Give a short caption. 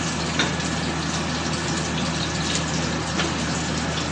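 Pork frying in hot oil in a pan.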